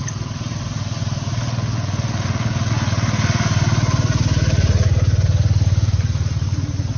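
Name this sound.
vehicle engine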